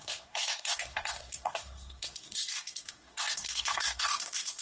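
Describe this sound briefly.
The small blade of a Victorinox Swiss Army knife scraping and scoring around the thin aluminium wall of a drink can, in repeated rasping strokes. These give way to sharp clicks and a dense run of rapid scratching as the blade cuts the bottom of the can free.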